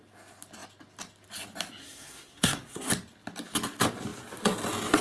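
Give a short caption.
A cardboard parcel being opened by hand: a small knife scraping along the packing tape, tape peeling off the cardboard and the flaps being handled, with scrapes and clicks throughout.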